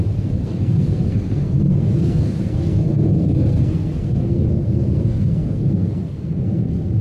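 Thunder rumbling in long swells that slowly fade near the end, over a faint hiss of rain.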